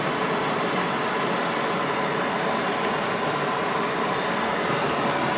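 Steady running noise inside a classic car's cabin: the engine running with an even, fan-like hiss over it.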